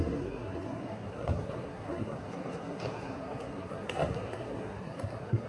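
A few scattered knocks and thumps between table tennis points, the loudest just after the start and near the end, over a steady faint hum; no rally of ball hits. An umpire's voice calls the score about halfway through.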